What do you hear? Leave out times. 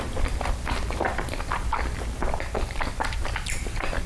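A mouthful of yukhoe, Korean raw beef, being chewed with the mouth closed into a close lavalier microphone: a steady run of short mouth clicks and smacks.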